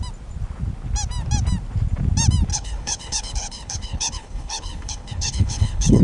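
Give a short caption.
Ferret dooking.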